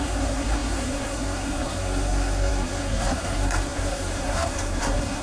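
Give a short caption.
Steady electrical hum with a faint hiss from the recording setup.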